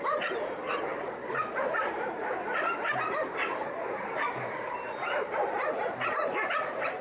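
A chorus of many dogs barking and yipping at once, short overlapping barks without a break.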